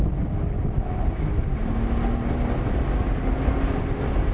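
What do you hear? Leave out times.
Nissan 300ZX's V6 engine running hard on track, with tyre and wind noise.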